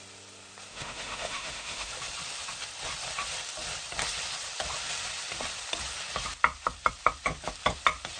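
Crumbled tofu and egg frying in a nonstick pan while a spatula stirs it. A steady sizzling hiss starts about a second in, and near the end the spatula knocks and scrapes against the pan in a quick run of sharp taps.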